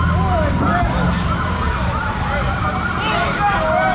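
Ambulance siren sounding a fast up-and-down yelp, with a single sharp thump about a second in.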